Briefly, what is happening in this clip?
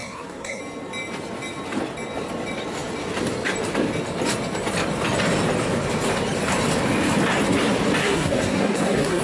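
A diesel locomotive's Leslie RS-5T five-chime air horn sounds the grade-crossing signal as a chord: long, long, short, long. After the last blast the locomotive and its train run past close by.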